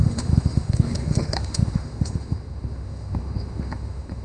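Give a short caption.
Irregular soft knocks and a few sharper clicks as a bridle is fitted on a standing horse: the bit and buckle hardware moving and the horse shifting.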